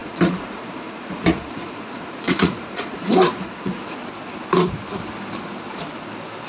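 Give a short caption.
Corrugated cardboard shipping box being torn open along its perforated tear strip.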